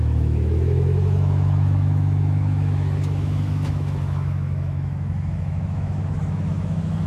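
A car engine running at a low, steady speed, a deep rumble whose pitch shifts slightly about half a second in.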